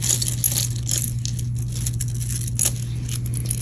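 Costume jewelry being handled: light clicks, clinks and rustles of metal bracelets and beads, with one sharper click under a second in, over a steady low hum.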